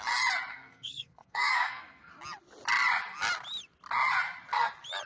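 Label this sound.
crane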